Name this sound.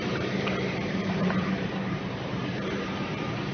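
electric train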